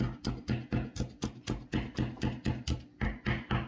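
A cleaver chopping garlic cloves on a wooden cutting board: a quick, even run of knocks, about four a second, with a brief break about three seconds in.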